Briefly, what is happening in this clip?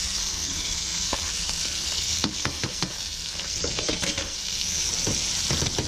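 Yellowtail snapper fillets frying in hot olive oil and butter, a steady sizzle.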